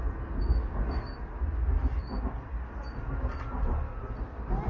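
Sheffield Supertram tram running along its track, heard from inside the passenger car: a steady low rumble of motors and wheels on rail.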